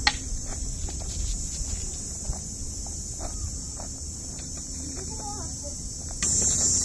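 Steady high-pitched insect drone from the dry scrub, with footsteps on a dry dirt trail under it; the insect sound gets suddenly louder about six seconds in.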